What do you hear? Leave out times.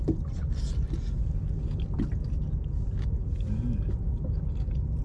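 Steady low engine drone running without change, with a few faint clicks and knocks over it.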